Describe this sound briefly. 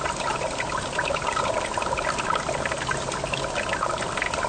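River water flowing with a steady trickling, babbling sound.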